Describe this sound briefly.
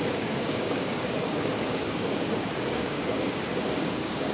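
Water running and splashing down a boulder rock-wall waterfall, a steady even rush; the waterfall is at a reduced flow.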